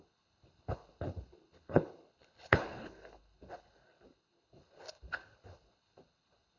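Hand embroidery on fabric stretched taut in a hoop: a string of short taps and scratchy rasps as the needle pierces the cloth and the thread is drawn through it. The loudest comes a little under two and a half seconds in, with a brief rasping tail.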